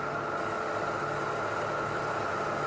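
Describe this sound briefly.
Rebuilt Bridgeport milling machine's variable-speed head running in high range, the spindle turning with the quill power feed engaged: a steady whine over a low, evenly pulsing hum. It runs smoothly.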